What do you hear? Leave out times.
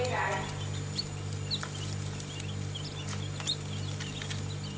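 Brood of newly hatched Japanese quail chicks, with a few chicken chicks among them, peeping continually in many short, high cheeps over a steady low hum.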